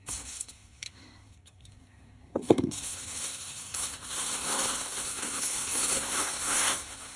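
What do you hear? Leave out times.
Aluminium foil crinkling and crumpling as it is folded and pressed tightly around a smoked pork butt: the wrapping stage of the cook.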